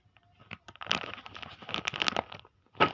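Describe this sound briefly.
Clear plastic garment packaging crinkling as it is handled, in several irregular bursts with sharp clicks.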